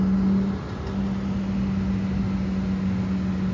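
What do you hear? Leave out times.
Interior running noise of a Zurich tram in motion: a steady low hum over the rumble of wheels on the rails.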